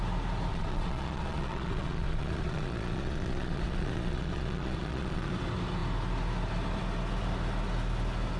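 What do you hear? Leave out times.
Caterpillar C7 inline-six diesel engine of a 2006 Ford F750 water truck idling steadily in neutral, heard from inside the cab.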